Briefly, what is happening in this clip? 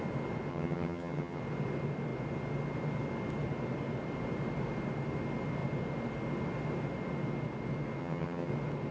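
Steady mechanical hum and rushing noise, like room ventilation, with a constant low drone and a thin steady high tone over it.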